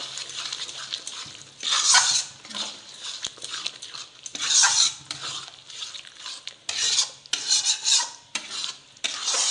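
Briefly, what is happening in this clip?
Metal spatula stirring and scraping masala with freshly added yogurt in a metal pan, the masala sizzling in oil.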